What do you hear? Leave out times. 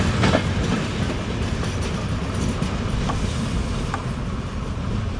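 Railbus train of class 798 Schienenbus units running past on the track.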